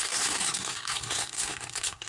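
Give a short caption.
A foil crisp packet of Walkers Wotsits Crunchy Extra Flamin Hot crinkling and rustling as it is handled and pulled open, a dense run of crackles with no pause.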